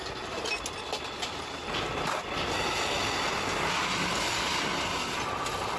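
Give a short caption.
Belt-driven metal-spinning lathe running as a metal bowl blank spins. Long hand-held spinning bars pressed against the metal make a rasping scrape that swells louder several times.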